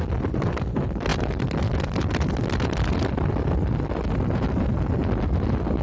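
Strong storm wind buffeting a phone's microphone: a loud, continuous low rumble broken by constant crackling gusts.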